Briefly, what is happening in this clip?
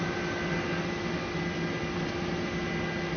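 Haas ST-15Y CNC lathe running with a steady machine hum and several held tones.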